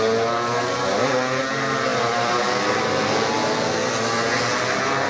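Several classic two-stroke racing motorcycles passing at high revs, their engine notes overlapping and rising and falling as they accelerate through a corner.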